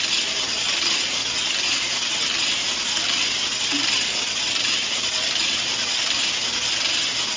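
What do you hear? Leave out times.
Segmented weighted exercise hula hoop spinning around the waist: the track and the weighted ball on its cord whirring round with a steady, continuous rattle.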